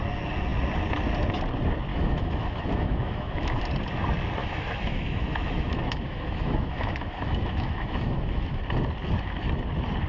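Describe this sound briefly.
Wind rushing over the microphone, mixed with the rumble and rattle of a mountain bike rolling fast over a dirt singletrack, its tyres on packed earth and leaves. The noise is steady.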